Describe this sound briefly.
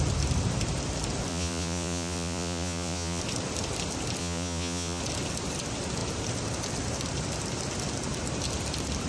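Heavy rain falling steadily.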